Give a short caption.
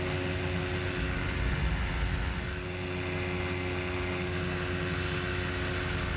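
Engine and propeller of a float-equipped weight-shift microlight trike droning steadily in flight.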